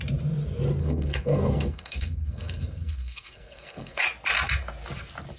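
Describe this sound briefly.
Hands unwrapping a mold from its packaging.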